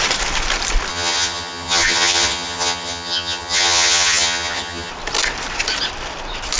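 Dry, withered sunflower stalks and leaves rustling and crackling as they are cut down and broken up by hand. The noise comes in several bursts, loudest just after the start and again around three and a half to four and a half seconds in.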